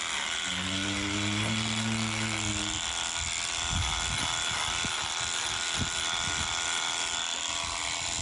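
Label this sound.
cattle and clipper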